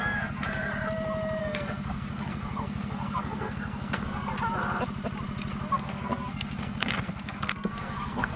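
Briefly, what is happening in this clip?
Chickens clucking and roosters crowing in a free-range flock.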